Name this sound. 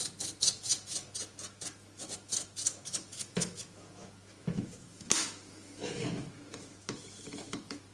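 brush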